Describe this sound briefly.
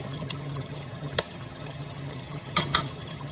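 Thick cream sauce of a chicken pastel simmering uncovered in a wok, bubbling steadily over a constant low hum.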